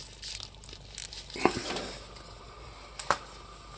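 Plastic Masters of the Universe Origins Rokkon action figure being handled, with soft rustling and two sharp plastic clicks, one about one and a half seconds in and one a little past three seconds, as its limbs are popped off the body.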